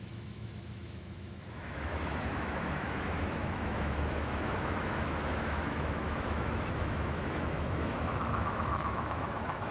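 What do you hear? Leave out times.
A diesel locomotive engine running loud and steady.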